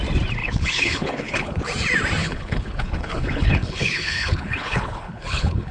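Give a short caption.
Wind on the microphone and water against the hull of a small boat at sea, a steady rough rumble.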